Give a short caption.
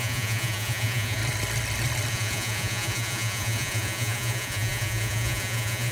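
1992 Ford Mustang's 5.0 V8 idling steadily at operating temperature, with its ignition locked at fixed timing for setting base timing.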